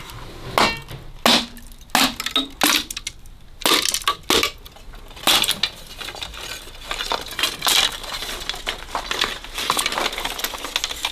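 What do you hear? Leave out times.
Bamboo splitting under a spoked, wheel-shaped metal bamboo splitter that cleaves the culm into strips. It starts as a run of sharp cracks.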